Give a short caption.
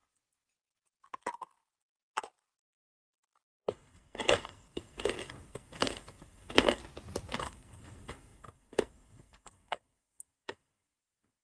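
Edible chalk (ayilo) being bitten and crunched close to the microphone: sharp cracking bites and gritty chewing in two long runs, with quiet pauses between them.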